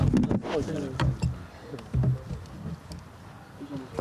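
Indistinct voices of people talking close by, with a few short clicks and knocks of handling.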